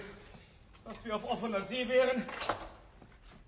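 A man's voice on stage making short sounds without clear words near the start, then a longer wavering vocal stretch of about a second, followed by a single sharp knock about two and a half seconds in.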